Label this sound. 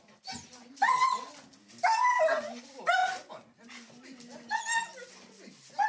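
dog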